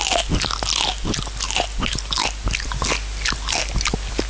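A person chewing a hot chili pepper close to a headset microphone: repeated sharp crunches, several a second.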